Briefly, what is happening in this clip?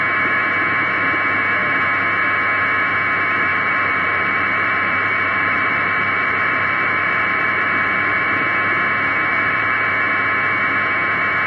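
Steady static hiss with a faint hum, unchanging throughout.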